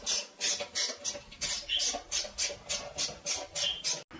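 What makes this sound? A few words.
screwdriver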